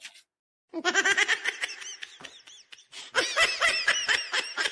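Loud, high-pitched laughter in quick rhythmic bursts, starting about a second in after a short cut to silence.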